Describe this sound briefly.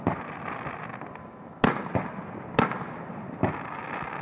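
Fireworks display.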